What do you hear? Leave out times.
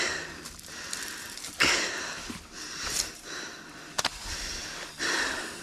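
A mountain biker breathing hard while riding: several loud, hissing breaths, with a few sharp clicks in between.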